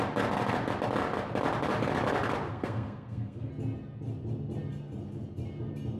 大仁街, Tamsui District, New Taipei City - Gongs and drums
Gongs and drums, Firecrackers
Zoom H2n MS+XY
New Taipei City, Taiwan, 28 February 2016